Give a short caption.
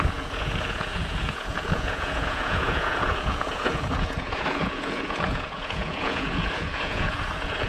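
Mountain bike rolling fast downhill on dry dirt singletrack: steady tyre rush over the trail with wind buffeting the camera microphone and a few knocks from bumps.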